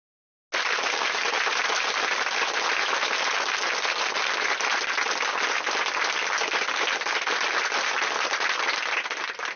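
Applause: many hands clapping together, starting just under half a second in, then dying away near the end.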